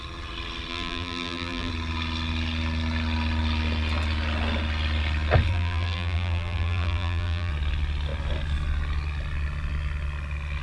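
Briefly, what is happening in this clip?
Wind rumbling on the microphone over water lapping around a kayak.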